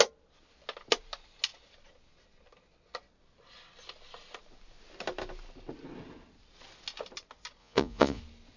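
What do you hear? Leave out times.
Scattered sharp clicks, taps and rubbing from a portable radio being handled on a wooden table.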